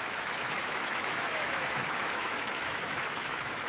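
Studio audience applauding, a dense steady clapping with no voice over it.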